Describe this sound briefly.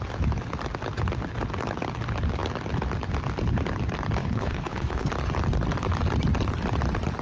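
Light rain falling, a steady dense patter of many small drops hitting close by.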